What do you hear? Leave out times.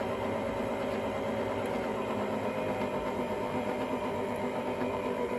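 Khind SM506P stand mixer's motor running with its beater in an empty bowl: a steady mechanical whine and hum.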